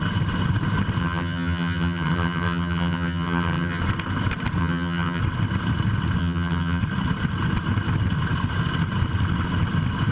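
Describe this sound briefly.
Allis-Chalmers B tractor's four-cylinder engine running steadily under load while its steel drag harrow scrapes and rattles over loose gravel close by.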